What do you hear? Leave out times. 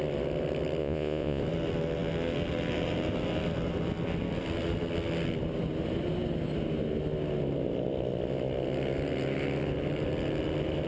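Honda CRF120 pit bike's single-cylinder four-stroke engine running hard around a flat-track oval.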